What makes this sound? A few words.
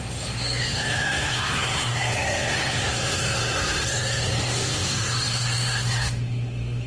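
table saw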